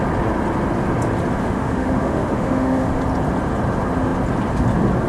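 Steady white noise: a continuous, even hiss with its weight in the low end and little treble, unchanging throughout.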